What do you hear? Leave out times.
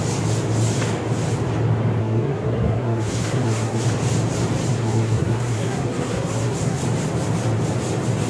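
Cloth rubbing over a chalkboard in steady, repeated back-and-forth strokes, erasing the chalk writing.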